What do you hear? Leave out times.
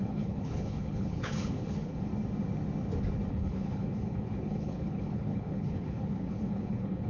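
JR Hokkaido KiHa 40-series diesel railcar heard from on board: a steady diesel engine rumble.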